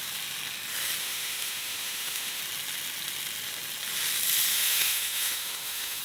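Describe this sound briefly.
Teriyaki-glazed king salmon fillet sizzling in a nonstick frying pan.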